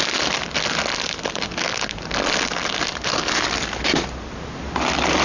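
Clear plastic parts bags crinkling and rustling as they are handled in fits and starts. There is one sharp click about four seconds in.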